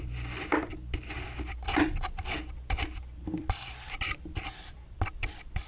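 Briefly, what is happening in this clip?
Kitchen knife slicing through kinetic sand on a wooden table.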